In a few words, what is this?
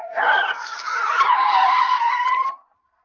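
car tyres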